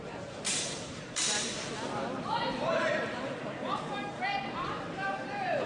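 People talking in a large sports hall, with two sharp clacks less than a second and about a second in.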